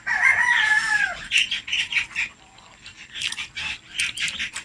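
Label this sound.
rooster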